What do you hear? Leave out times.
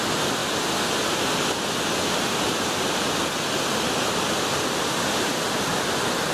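A dam spillway running high after heavy rain: a loud, steady rush of water pouring over the crest and churning into whitewater.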